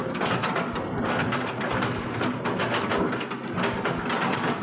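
Hitachi Zaxis 130 excavator running: a steady diesel engine note under a rapid, uneven clatter of metal knocks.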